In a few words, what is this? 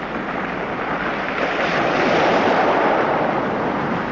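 ocean waves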